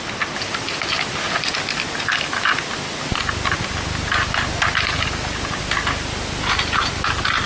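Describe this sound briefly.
Small plastic clicks, taps and rattles of Plarail 0 Series Shinkansen toy train cars being handled: irregular clacks as the cars are turned over in the hands and set down on the plastic track.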